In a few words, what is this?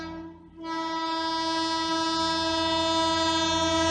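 train horn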